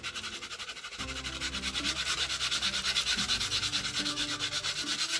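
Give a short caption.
Sandpaper rubbed quickly back and forth by hand along the edge of an MDF knife handle scale, taking off the burr.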